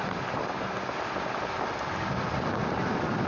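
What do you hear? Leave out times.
Wind buffeting the microphone over a low, steady engine hum from a boat at sea.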